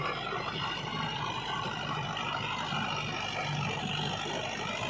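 Mahindra 475 DI tractor's 42 hp four-cylinder diesel engine running steadily under load as it pulls a 7-foot rotavator. The rotavator's blades churn through dry, cloddy soil at the same time.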